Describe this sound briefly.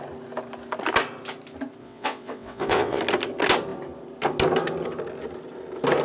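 Homemade plastic shredder running, its steel blades biting into plastic drink bottles.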